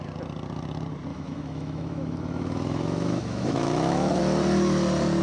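Stunt motorcycle engine running steadily at low revs, then revving up about three seconds in, its note rising and getting louder as the bike circles closer.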